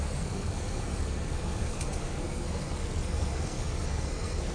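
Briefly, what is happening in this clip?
Cabin noise inside a Gillig Low Floor CNG city bus under way: a steady low engine drone with road rumble.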